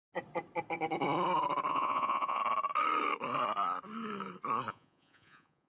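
Designed ape-man creature vocal effect, layered from real animal recordings. It starts with a rapid stuttering rattle about half a second in, runs into one long, wavering pitched call, then breaks into a few shorter cries that stop about half a second before the end.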